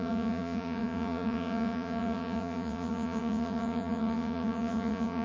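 Locomotive horn held in one long, steady blast as a warning to traffic at a level crossing ahead, over the low rumble of the train running.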